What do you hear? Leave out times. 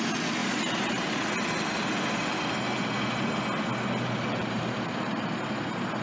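Diesel city transit bus pulling away from the stop.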